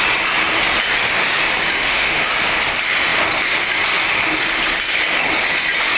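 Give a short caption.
POP jali (wire mesh) making machine running, a steady, rapid metallic clatter.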